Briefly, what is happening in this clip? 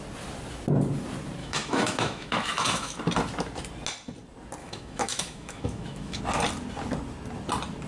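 Irregular metallic clinks, taps and knocks from stainless-steel sheet and metal pipe clamps being handled and fitted together.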